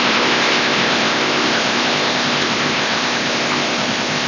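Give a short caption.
Rushing water of a rocky mountain stream: a steady, loud hiss of rapids.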